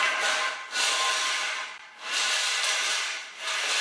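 Wayne Dalton TorqueMaster replacement spring being pushed by hand into its metal torsion tube, scraping along the inside of the tube in four long strokes of about a second each.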